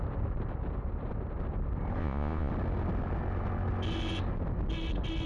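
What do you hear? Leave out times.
Motorcycle engine running while riding, mixed with loud wind and road noise on the microphone.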